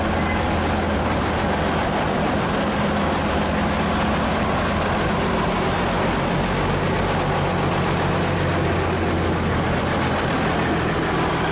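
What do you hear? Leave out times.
Engines of a convoy of vintage heavy trucks running as they roll slowly past, with a steady low rumble.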